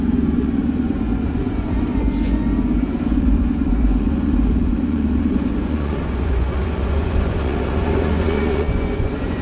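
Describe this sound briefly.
Fire engine's diesel engine running as the truck drives, its note dropping and picking up again a few times as it slows and accelerates. Three brief sharp clicks stand out over it.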